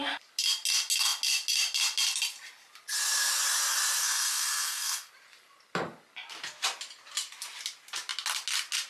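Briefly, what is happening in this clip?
Hair product spritzed from a spray bottle: a quick run of short sprays.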